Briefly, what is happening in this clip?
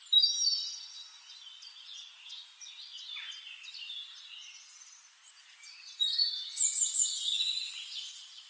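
Small songbirds singing.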